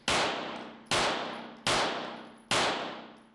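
9mm pistol shots from a Glock 43 frame wearing a Glock 48 slide: five rapid shots a little under a second apart, each echoing and ringing out in an indoor range.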